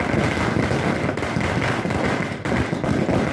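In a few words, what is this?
firecrackers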